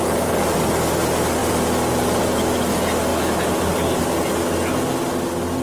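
Single-engine light aircraft's piston engine and propeller running steadily at high power during the takeoff roll on a dirt strip, heard loud from inside the cockpit.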